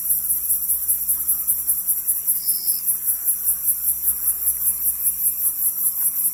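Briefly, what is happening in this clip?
Crickets chirping in a fast, even pulsing rhythm.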